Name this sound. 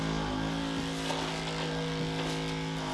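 massage gun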